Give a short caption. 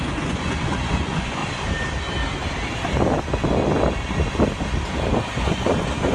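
Freight train cars (covered hoppers, gondolas and tank cars) rolling past close by.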